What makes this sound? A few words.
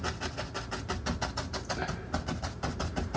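paintbrush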